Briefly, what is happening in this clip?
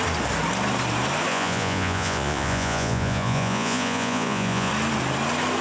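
Early Ford Bronco rock crawler's engine revving up and down again and again in short swells as the truck claws up a steep rock ledge, with a steady rushing noise underneath.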